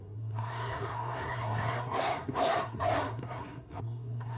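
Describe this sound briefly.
Corded electric drill driving screws into the wooden top panel of a subwoofer cabinet. The motor runs in quick repeated spurts that rise and fall in pitch as the trigger is worked, with short pauses between screws.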